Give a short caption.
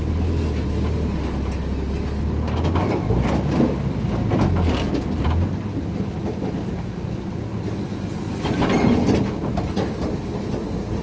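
Dodge M37 truck's flathead straight-six engine running slowly as the wrecker crawls over rough off-road ground. The body and the rigging clank and rattle.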